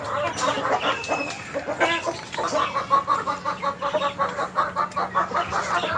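Desi chickens clucking. A little under two and a half seconds in, one bird breaks into a fast, even run of clucks, about six a second, over a faint steady low hum.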